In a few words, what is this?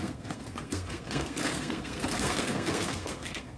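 plastic bag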